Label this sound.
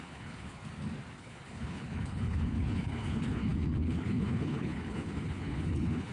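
thunderstorm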